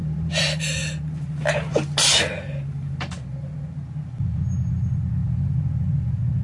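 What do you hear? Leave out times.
A person sneezing again and again in a fit set off by household dust, each sneeze sharp and sudden, with quicker breaths between.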